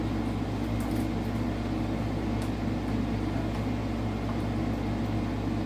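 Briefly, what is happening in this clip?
A steady low mechanical hum throughout, with a few faint ticks and rustles as red-backed double-sided adhesive tape is pressed along the edge of a plastic front splitter.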